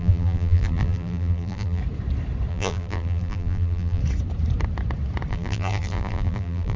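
Stray cats crunching dry kibble: irregular sharp crunches, busiest about three seconds in and again near six seconds, over a steady low rumble of wind or sea.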